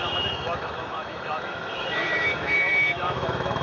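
A man speaking continuously into press microphones, with outdoor street noise behind.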